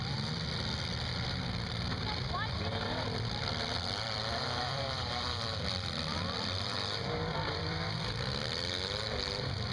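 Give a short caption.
Engines of several compact demolition-derby cars running and revving at once, a continuous din whose pitch rises and falls as the cars accelerate and push against each other.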